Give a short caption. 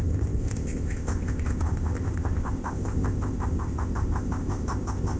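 Baby rabbit chewing lettuce and carrot, a fast, even run of faint clicks from its teeth, heard close to the microphone.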